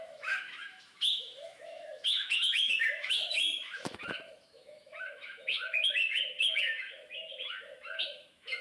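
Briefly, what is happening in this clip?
Caged red-whiskered bulbul singing loud, bubbly phrases over and over with short pauses between them, with two brief knocks among the phrases.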